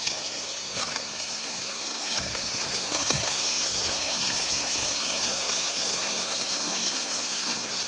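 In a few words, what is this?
stream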